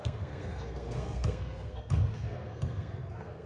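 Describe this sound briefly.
A basketball bouncing on a gym floor.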